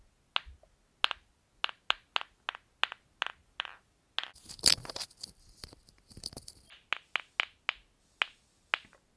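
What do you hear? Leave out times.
Pool balls clacking and rattling against each other in a rack as hands rub and shuffle them.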